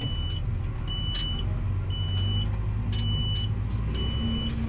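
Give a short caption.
Backhoe engine running as it pushes snow, rising and falling in pitch as it revs up and eases off, with occasional knocks.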